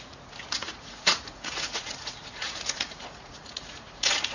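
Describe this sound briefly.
Crinkling and rustling of material being handled by hand.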